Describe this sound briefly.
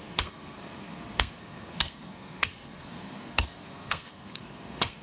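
A steady high insect chorus of jungle cicadas or crickets.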